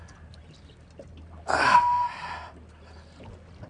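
A single sharp, breathy gasp from a person, about halfway through, over a faint low hum.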